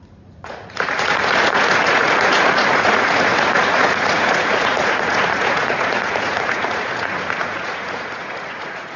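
Audience applause bursting out about half a second in as the piece ends, then slowly tapering off.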